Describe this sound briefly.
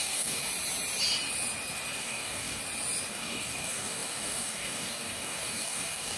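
Insects calling: a steady high-pitched buzz over an even hiss.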